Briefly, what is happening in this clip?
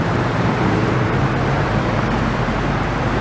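City street traffic: cars and other motor vehicles passing.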